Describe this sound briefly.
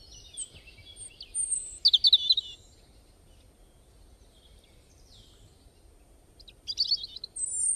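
Small birds chirping in short, scattered bursts over a quiet outdoor background.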